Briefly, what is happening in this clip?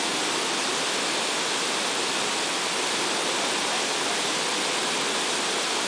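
Waterfall pouring over a rock face: a steady, loud rush of white water.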